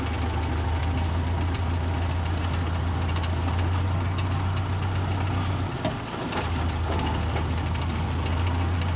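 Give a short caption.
Older Fendt tractor's diesel engine running steadily while pulling a rotary hay tedder, heard close up from the tractor.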